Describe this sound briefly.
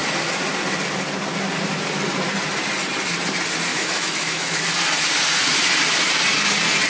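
Model freight train running round the layout.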